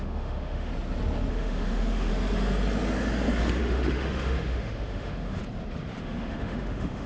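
Street traffic: a motor vehicle passes close, its noise swelling to a peak about halfway through and then easing off, over a steady low rumble.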